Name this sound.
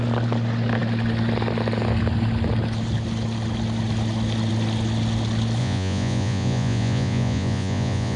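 motor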